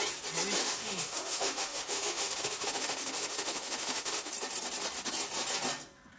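Hand wire brush scrubbing a fresh weld bead on a steel bumper, rapid back-and-forth scraping strokes that stop about six seconds in.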